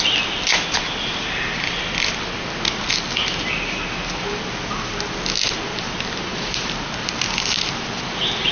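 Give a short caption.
Orange rind being torn and pulled off by hand: irregular small crackles and snaps of the peel, some sharper than others.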